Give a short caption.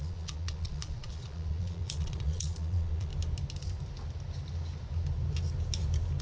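A steady low rumble throughout.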